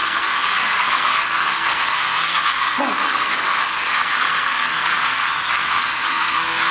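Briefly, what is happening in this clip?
Small toy remote-control helicopter's electric motors and rotor blades whirring steadily in flight.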